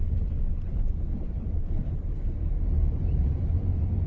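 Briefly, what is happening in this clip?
Inside a moving bus: a steady low rumble of the engine and road.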